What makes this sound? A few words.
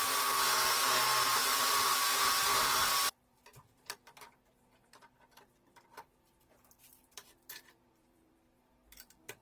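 power tool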